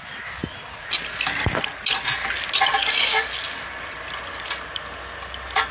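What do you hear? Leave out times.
Small dried fish being washed by hand in a metal pot of water: splashing and swishing.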